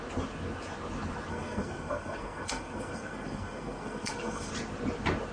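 A few sharp, single clicks at uneven gaps over faint room noise.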